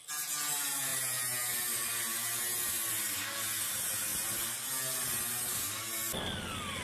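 Electric power tool motor running at speed for about six seconds, a whine wavering slightly under load over a hiss. It is then switched off and winds down in a falling whine.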